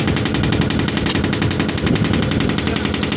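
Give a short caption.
A fishing boat's engine running steadily, with a rapid, even knocking beat.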